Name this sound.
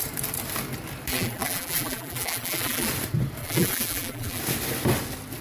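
plastic wrap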